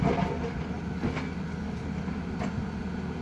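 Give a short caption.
Tata Hitachi Zaxis 220 excavator's diesel engine running steadily while the machine works.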